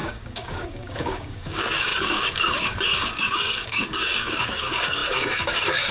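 Metal spoon stirring and scraping a thick, wet fenugreek-and-jaggery mixture in a wide uruli pan as it comes to the boil. The stirring becomes much louder and busier about two seconds in.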